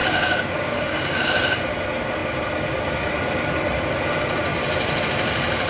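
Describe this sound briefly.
Wood lathe motor running steadily while a hand chisel scrapes the spinning wood, with a few short louder scraping cuts.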